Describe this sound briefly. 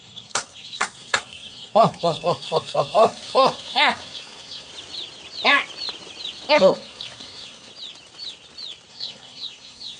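A flock of day-old broiler chicks peeping continuously, a dense chorus of short, high, falling cheeps.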